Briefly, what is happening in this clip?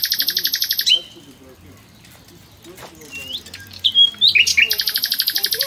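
A songbird singing close by: quick whistled notes.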